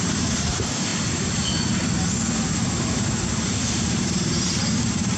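Steady outdoor forest ambience: a continuous insect drone with faint high chirps, over a low, even hum.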